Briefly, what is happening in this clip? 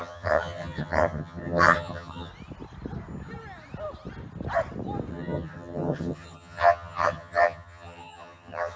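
A dog barking over and over in short, high yips while it runs an agility course.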